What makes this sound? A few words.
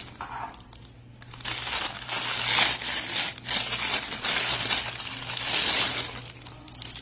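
plastic bag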